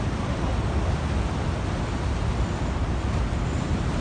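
Steady rushing of churning whitewater below a dam, an even noise heavy in the low end.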